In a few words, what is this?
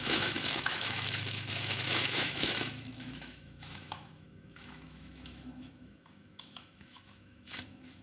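plastic packaging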